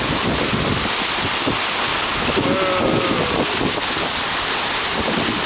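Wind rushing over the microphone with the steady rush and splash of a boat's wake through rough open sea.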